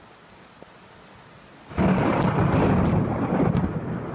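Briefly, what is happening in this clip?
Thunder during a heavy rainstorm. Rain hisses steadily.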